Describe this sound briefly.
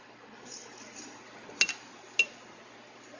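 Metal hand tools knocking and clinking on a tabletop as they are handled.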